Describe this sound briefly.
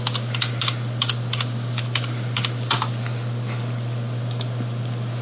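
Typing on a computer keyboard.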